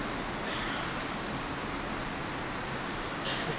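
Steady, even background hiss and rumble of room and recording noise in a pause in a chanted sermon. The chanting voice fades out just after the start and comes back near the end.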